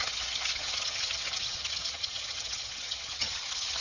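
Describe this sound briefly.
Sliced onions and green chillies sizzling in hot oil in a wok, loudest just as they drop in, with fine spattering crackles. A metal spatula stirs and scrapes them around the pan.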